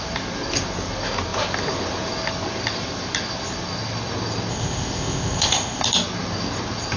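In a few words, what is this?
computer mouse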